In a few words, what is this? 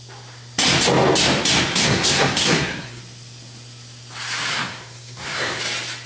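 sheet metal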